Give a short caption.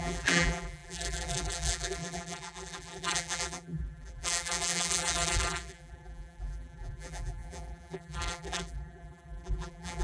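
Soft pastel stick scratching and rubbing across colored paper in short strokes.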